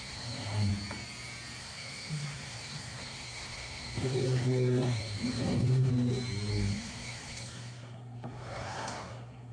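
Lotus LRT170C rotary tool with its flexible shaft attached, running at speed with a steady high whine that wavers a little in pitch; about seven and a half seconds in it is switched off and the whine drops away as it winds down.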